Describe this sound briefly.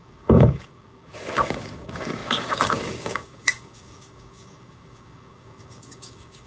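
Bottles set down one by one on a marble tabletop.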